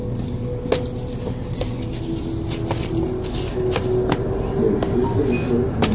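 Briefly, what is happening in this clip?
A sheet of paper being folded and creased by hand.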